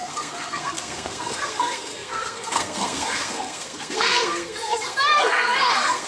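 Children shouting and chattering over water splashing in a shallow pool, with shrill shrieks loudest in the last two seconds.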